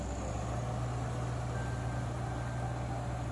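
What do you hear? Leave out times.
Kartar tracked combine harvester working through a paddy field: its engine and threshing machinery give a loud, steady drone.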